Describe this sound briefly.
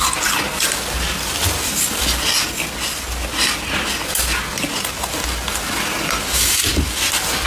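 Soft crunches of powdery shaved ice ("cotton ice") being bitten and chewed, many small crackles in a steady run, with a metal spoon scooping through the ice in the bowl.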